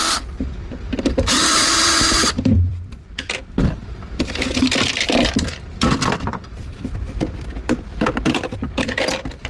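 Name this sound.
cordless drill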